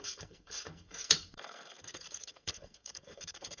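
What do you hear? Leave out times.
Hand tools working on a snowmobile's rear suspension skid: a wrench and metal parts clinking, knocking and scraping as the slider pieces are unbolted and pulled off.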